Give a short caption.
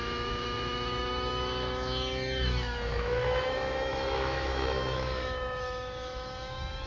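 Nitro-engined radio-controlled helicopter running, its small glow engine whining with the rotor.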